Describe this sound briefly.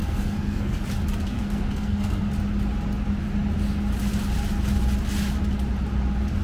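Steady electrical hum and low rumble inside a tram, heard while the tram stands still, with a few brief clicks and rattles.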